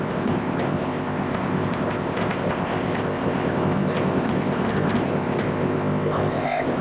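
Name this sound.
outdoor noise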